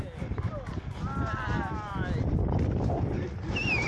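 Wind rushing over a camera microphone during a tandem parachute descent and landing, with a drawn-out call from a voice in the middle.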